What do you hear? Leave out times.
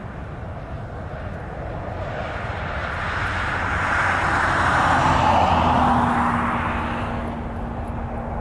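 Boeing C-17 Globemaster III's four turbofan engines rushing as the jet passes low over the airfield.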